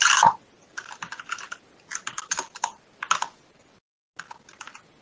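Computer keyboard typing in short runs of quick keystrokes with pauses between them, faint, after a louder thump just at the start.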